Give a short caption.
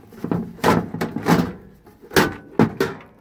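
Metal knocks and clatters from the sheet-metal box and grizzly screen of a Golden Retriever hand-held drywasher being handled, about half a dozen irregular knocks.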